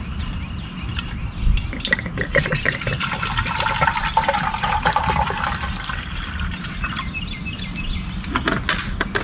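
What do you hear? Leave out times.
Water poured from a plastic canteen into a steel canteen cup.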